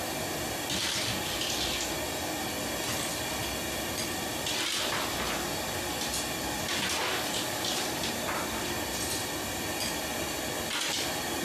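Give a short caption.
Kitchen work sounds: dishes and utensils clink and knock now and then over a steady hiss of steam and cooking.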